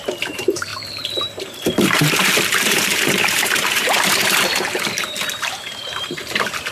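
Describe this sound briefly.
Water splashing and sloshing as hands and arms work through shallow muddy water groping for fish.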